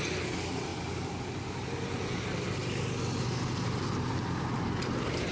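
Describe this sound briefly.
Motorcycle engine running close by, steady.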